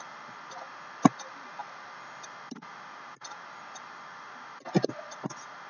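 Scattered clicks from a computer keyboard and mouse: one sharp click about a second in, a quick cluster of clicks around five seconds, and single clicks after, over a steady low hiss.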